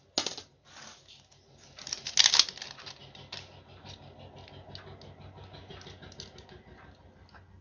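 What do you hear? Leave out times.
Coins clinking and rattling in a metal tin as a ring-necked parakeet picks at them with its beak.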